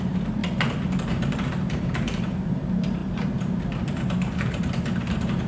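Typing on a computer keyboard: quick, irregular keystrokes as a paragraph of text is entered, over a steady low hum.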